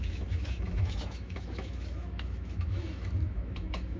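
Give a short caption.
Plastic packaging crinkling and rustling in the hands as small acrylic parts are unwrapped, with many scattered light crackles and clicks over a low steady hum.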